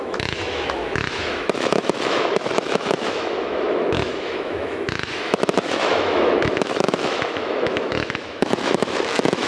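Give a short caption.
Fireworks display with aerial shells bursting one after another, dense crackling and many sharp bangs and pops without a break.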